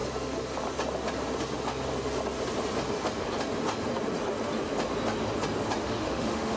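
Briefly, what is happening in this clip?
An old pre-war Berlin S-Bahn electric train (Baureihe 477) running past on curved track. It makes a steady rumble with the hum of its traction motors, and the wheels click irregularly over rail joints.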